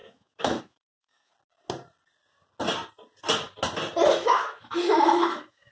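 A girl laughing, with a few short sharp knocks in between.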